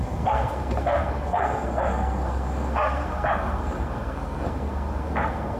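A dog barking faintly: seven short barks in loose groups, about half a second apart, with a last single bark near the end.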